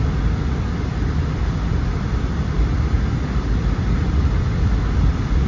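Water gushing from a dam's discharge outlet and churning in the river below: a steady, deep rushing sound with no breaks.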